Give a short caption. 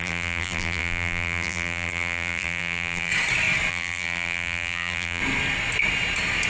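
Gathia strands deep-frying in hot oil in a kadhai, a steady sizzle, with scattered sharp clinks and taps of a perforated metal slotted spoon (jhara) turning and lifting them against the pan.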